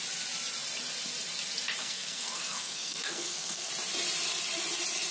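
Country chicken pieces sizzling steadily in hot oil in an iron kadhai, with two sharp clicks of a metal spatula against the pan as the chicken is stirred, a little under halfway through and again soon after.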